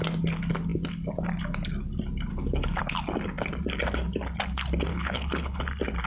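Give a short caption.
Close-up chewing of soft boiled pelmeni dumplings coated in melted butter: a steady run of wet mouth clicks and smacks.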